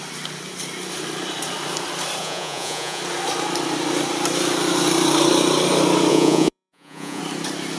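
A motor vehicle's engine running nearby, a steady hum that grows louder over several seconds. The sound cuts out completely for a moment about six and a half seconds in, then comes back.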